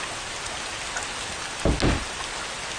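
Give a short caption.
Steady rain pattering, quiet and even.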